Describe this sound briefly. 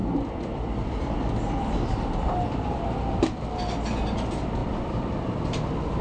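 Running noise inside an electric commuter train slowing into a station: a steady rumble with wheels clacking over rail joints and points.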